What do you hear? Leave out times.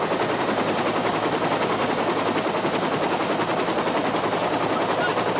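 Military helicopter heard from inside the cabin: dense, rapidly pulsing rotor and engine noise.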